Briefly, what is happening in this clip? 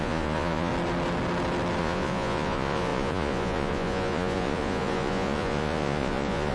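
Open-wheel race car's engine running hard under full load, heard onboard.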